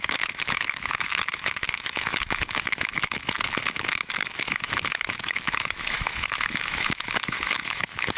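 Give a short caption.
Waterfall water pouring and splashing directly onto a waterproof camera housing: a loud, steady rush thick with the crackle of drops striking the case.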